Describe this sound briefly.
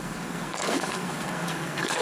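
A hooked smallmouth bass splashing and thrashing at the water's surface.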